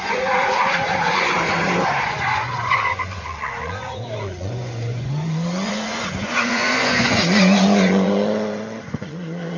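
A rally car's engine on a tarmac hill stage: its note falls as the car slows, then rises as it accelerates hard, loudest as it passes about seven and a half seconds in. After a brief dip, a gear change, it holds a steady high note as it pulls away.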